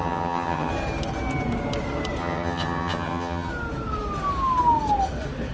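AEG washing machine's drum motor whining as the spinning drum winds down after being switched off during the service-mode spin test. The whine falls steadily in pitch and dies away about five seconds in, over a low hum, with a few faint ticks.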